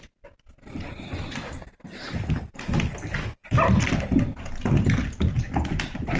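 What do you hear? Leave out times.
A Samoyed puppy and a pit bull mix playing together, making dog vocal sounds in short irregular bursts. The sound cuts out completely for a moment a few times.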